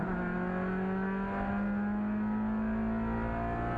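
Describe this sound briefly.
Honda Civic EG's B18 four-cylinder engine running under load on the move, its note climbing slowly.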